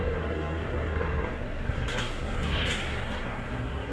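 Steady low room hum with a faint held tone, and a couple of soft rustles about halfway through as a person shifts position on a bed.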